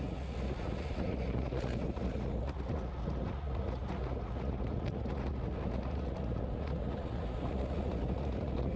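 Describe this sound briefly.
Steady wind rushing over a bike-mounted camera's microphone as a road bike rides at about 50 km/h, with a few faint ticks.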